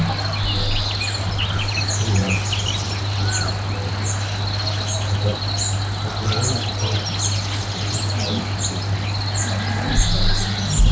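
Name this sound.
birds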